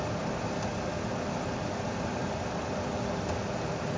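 Steady cockpit noise of a Boeing 737 Classic full flight simulator climbing at climb thrust: an even rush of simulated engine and airflow noise with a low hum beneath it.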